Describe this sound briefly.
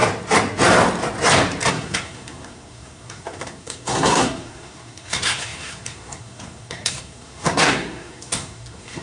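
A hand tool rasping and scraping against a painted canvas in irregular strokes, a few of them louder than the rest.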